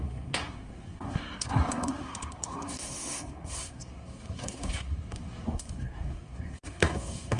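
Aerosol spray can giving a short hiss, about half a second long, a little before the middle, as purple antiseptic spray goes onto a freshly trimmed donkey hoof. Around it are scattered knocks, and near the end the donkey's hooves step on the barn floor.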